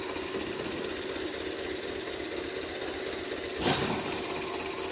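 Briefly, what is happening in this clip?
Belarus 510 tractor's diesel engine running steadily while pulling a fully loaded sugarcane trolley.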